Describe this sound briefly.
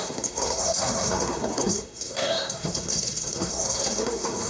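Sphero robot ball driving across a hardwood floor.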